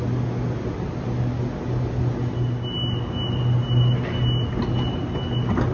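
Double-deck electric train standing at the platform with a steady hum. About two and a half seconds in, its door-closing warning beeps sound in a quick repeated run for about three seconds. The doors slide shut near the end.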